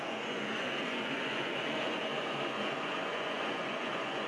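Hand-held gas torch burning with a steady hiss, its flame heating a brass rod at the bend to soften it for bending.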